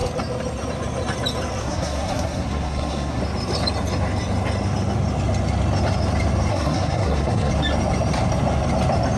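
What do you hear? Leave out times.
Crawler bulldozer's diesel engine running steadily under load as it pushes sand, with the rumble dipping briefly a few times and short high squeals now and then.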